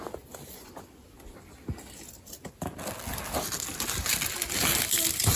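Gourd-vine leaves and stems rustling and crackling as they brush close against the microphone, starting about halfway and growing louder, with one sharp click near the end.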